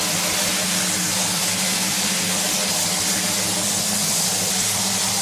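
Electric random-orbit sander running steadily as it sands a plywood workbench top, a constant hum with hiss.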